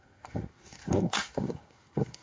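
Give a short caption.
Pneumatic brad nailer firing brads into 3/4-inch particle board: sharp shots in quick, irregular runs with short pauses between.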